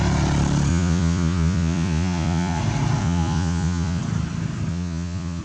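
Steady rumble of a motor vehicle's engine, easing somewhat over the last couple of seconds.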